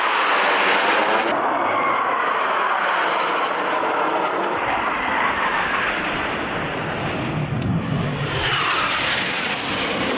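T-50 jet aircraft roaring overhead, a continuous jet-engine roar with a sweep in pitch as a jet passes about eight and a half seconds in.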